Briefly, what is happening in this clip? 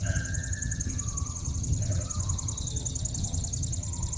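Outdoor ambience.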